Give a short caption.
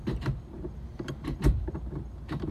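Racespec billet short-shift box being run through the gears by hand, its cables freshly connected: a string of sharp metallic clicks and clunks as the lever moves between gates.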